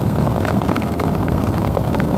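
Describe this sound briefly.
Steady rain falling on shallow river water and mud: a constant hiss sprinkled with sharp drop ticks.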